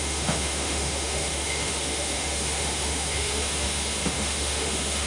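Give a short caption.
Steady low rumble and hiss inside the cab of the Southern Railway 4501 steam locomotive, with the fire burning in the firebox.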